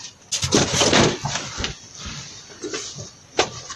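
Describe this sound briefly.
A few sharp clicks and knocks.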